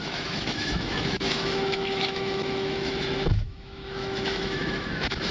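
Police cruiser dashcam audio: a steady rushing noise with a steady hum, and a siren wailing faintly, rising and falling. The sound drops out briefly about three and a half seconds in.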